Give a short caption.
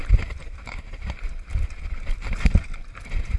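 Downhill mountain bike riding fast over a rocky dirt trail, heard from on the bike: a steady rush of wind and tyre noise broken by constant knocks and rattles as the suspension and frame take the bumps, with a few harder thuds.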